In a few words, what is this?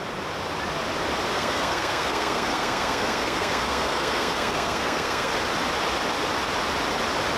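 stream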